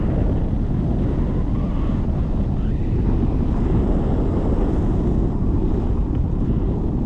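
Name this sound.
wind noise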